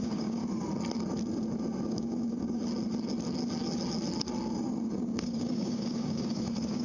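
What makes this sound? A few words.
bicycle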